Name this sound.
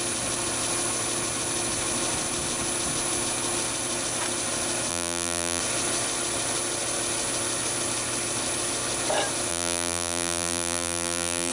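lathe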